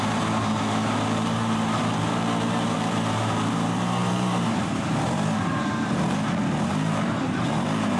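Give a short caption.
Engine of a mud buggy on tractor-tread tires held at high revs as it churns through a deep mud pit.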